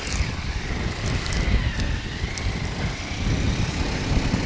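Wind buffeting the microphone of a moving motorcycle: a deep gusty rumble with a faint steady whine above it.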